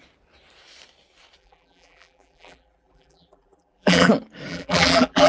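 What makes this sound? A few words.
cough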